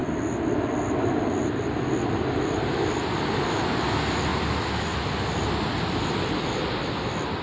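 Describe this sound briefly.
Propeller airplane flying past.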